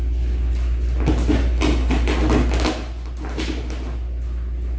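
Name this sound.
cat claws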